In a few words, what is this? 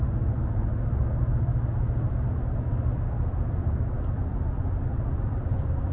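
ambient rumble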